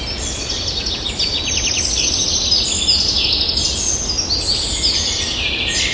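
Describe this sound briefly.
Many songbirds singing together, overlapping chirps and rapid trills throughout.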